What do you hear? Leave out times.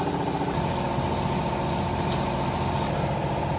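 A motor-driven pump on the baling equipment runs steadily with a loud hum.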